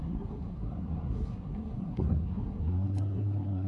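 Car engine and road rumble heard from inside the cabin while driving, with a single thump a little after two seconds in; from about three seconds in a steady low engine drone sets in and holds.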